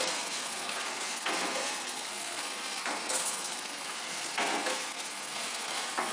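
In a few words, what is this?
packaging machine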